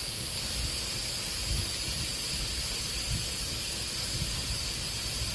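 Steam hissing steadily from the plant of a small US Navy marine steam engine, with a few faint low thumps.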